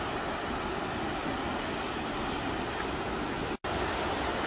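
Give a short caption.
Steady rushing of a waterfall.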